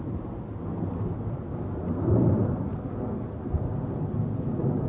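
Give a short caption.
Wind buffeting the camera's microphone: an uneven low rumble that swells and drops in gusts, strongest in the later part.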